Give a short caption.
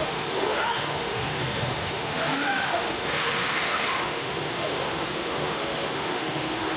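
Hitachi Seiki HG630 horizontal machining centre running: a steady hiss over a constant low hum.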